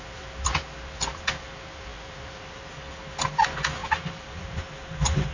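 Scattered clicks of a computer keyboard and mouse, a few at a time with short gaps between, over faint room hiss and a low steady hum.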